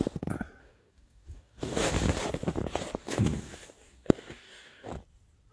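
Fabric and bedding rustling in irregular bursts as a person shifts about inside a tent and handles the camera, with a single sharp click a little after four seconds in.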